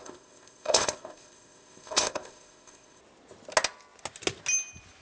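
Hand ratchet with socket tightening a door hinge bolt: short bursts of ratchet clicking about a second apart, with a light metallic clink near the end.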